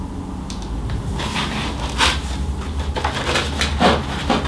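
Fatshark Dominator HD FPV goggles being handled and pressed to the face: scattered small plastic clicks and rustles over a steady low hum.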